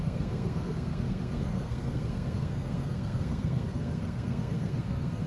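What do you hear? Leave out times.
Steady low hum inside a Bombardier Movia C951 metro car standing at a platform with its doors open: the train's onboard equipment and ventilation running while it waits.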